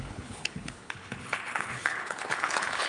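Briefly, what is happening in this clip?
Audience applauding.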